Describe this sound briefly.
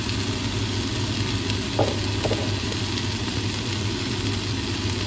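Mixed vegetables frying in a nonstick pan: a faint, steady sizzle, with a few short clicks.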